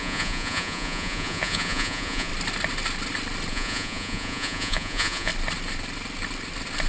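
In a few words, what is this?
motorcycle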